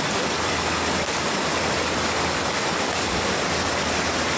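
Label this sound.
ambient noise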